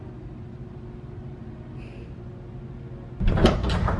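Low steady room hum, then about three and a half seconds in a sudden clatter as an interior door is handled and opened.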